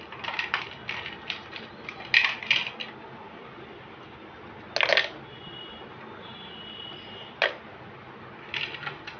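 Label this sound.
ice cubes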